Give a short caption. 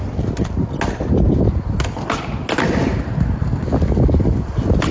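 Skateboard on concrete during kickflip attempts: the wheels roll with a low rumble, broken by about ten sharp clacks of the board popping and landing on the ground.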